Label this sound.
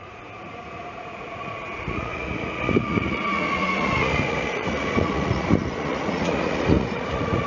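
electric train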